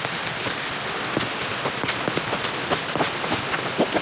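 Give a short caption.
Kitchen knife chopping leafy greens on a wooden cutting board.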